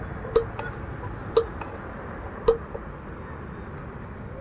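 A steel spoon clinking three times against the rim of a steel pot, about a second apart, each a sharp metallic tap with a short ring, then a few fainter ticks, over a steady low background hum.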